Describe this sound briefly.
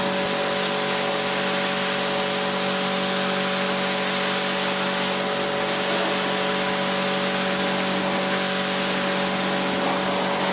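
A machine motor running steadily, with fixed humming tones over a constant loud hiss and no change in speed.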